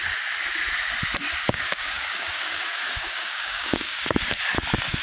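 Steady rushing hiss of a waterfall, with short knocks and crunches of footsteps on a leaf-littered rocky trail that come more often in the second half.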